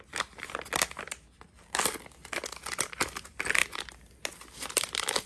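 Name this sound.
plastic packaging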